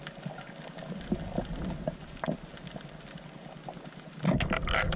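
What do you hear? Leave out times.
Underwater sound picked up through an action camera's housing during a dive: muffled water noise with scattered clicks and crackles.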